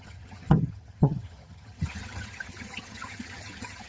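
Two heavy knocks of a wooden pole set down on a wooden pole frame, about half a second apart, in the first second and a half. From about halfway a steady hiss of running water sets in, with small scattered ticks.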